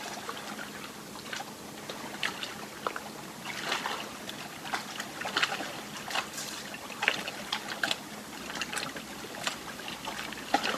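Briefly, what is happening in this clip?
Ducks calling faintly in short, irregular quacks.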